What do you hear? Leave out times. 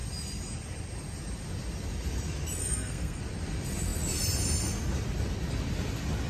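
Freight cars rolling past: a low rumble of steel wheels on rail that grows steadily louder.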